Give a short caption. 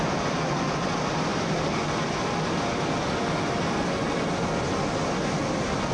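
Whitewater rushing over rock ledges in a shallow river rapid, heard close up as a loud, steady rush of water.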